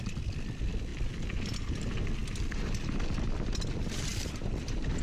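Mountain bike rolling down a rough dirt trail: wind buffets the camera microphone over the rumble of the tyres and the rattle of the bike on the bumps, with a brief hiss about three and a half seconds in.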